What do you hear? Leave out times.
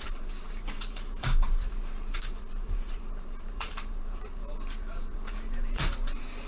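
A Bowman baseball card pack's wrapper being torn open and crinkled.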